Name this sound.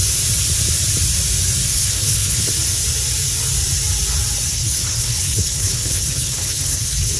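hiss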